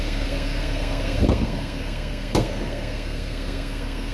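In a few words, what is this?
car hood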